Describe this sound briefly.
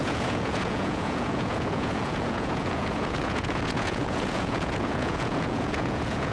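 Passenger coach of a Rajdhani Express rumbling steadily over a long river bridge, heard from on board through an open window, with scattered clicks from the wheels.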